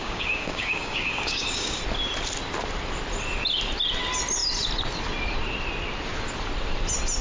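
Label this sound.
songbirds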